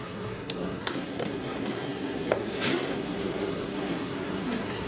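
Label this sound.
espresso machine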